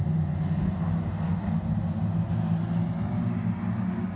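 Engines of a pack of small oval-track race cars running together at racing speed, a steady drone.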